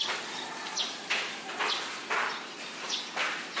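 Birds chirping outside in short, irregular calls over a steady background hiss.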